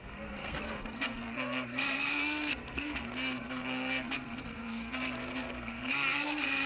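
Peugeot 306 Maxi kit car's naturally aspirated four-cylinder engine under hard rally driving, heard from inside the cabin. The engine note dips and climbs repeatedly as the revs change through lifts and shifts, with sharp clicks scattered throughout.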